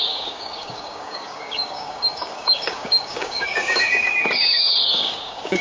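Outdoor ambience with birds chirping, including a short twittering trill a little past halfway. A high buzz sounds near the start and again about two-thirds through, with a few light clicks scattered through.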